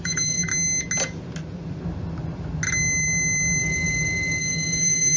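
Multimeter continuity beeper sounding as the probe touches a tube-socket terminal, signalling a closed circuit. It stutters in short broken bursts about half a second in, then holds a steady high beep from about halfway through.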